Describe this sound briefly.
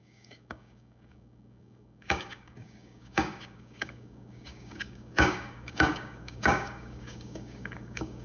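Chef's knife chopping fresh mushrooms on a thin plastic cutting mat over a granite countertop.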